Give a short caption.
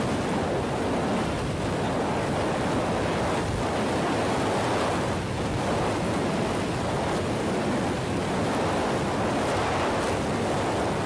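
Freefall wind during a tandem skydive: air rushing past at falling speed and buffeting the camera microphone in a steady, loud wash of noise.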